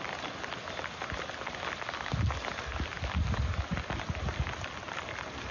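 Light rain falling, heard as a dense scatter of small drop ticks. A few low thumps come about two and a half seconds in and again around three and a half seconds in.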